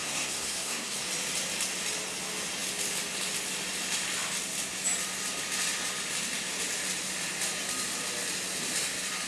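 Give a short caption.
Stick-welding arc crackling and sizzling steadily as a hot pass is run around 6-inch schedule 80 steel pipe.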